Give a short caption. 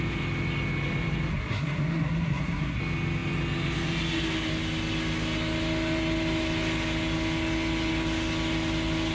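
Edmiston hydraulic circular sawmill running and sawing a pine log, a steady machine drone throughout.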